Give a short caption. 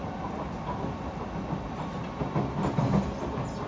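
Kawasaki C151 metro train heard from inside the car while running at speed: a steady rumble of wheels on rail with a few humming tones and scattered clicks.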